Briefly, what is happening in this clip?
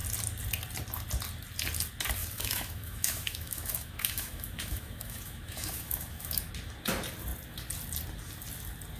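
Blue silicone spatula folding blueberries and banana chunks into thick muffin batter in a glass bowl: irregular soft wet squelches with scattered clicks as the spatula works the batter.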